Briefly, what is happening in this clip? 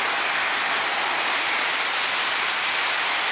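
JR E2 series Shinkansen passing at high speed.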